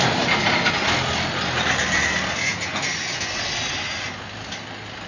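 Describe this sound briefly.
Mahindra 585 tractor's four-cylinder diesel engine working as its front dozer blade pushes soil, the engine note rising and falling with the load.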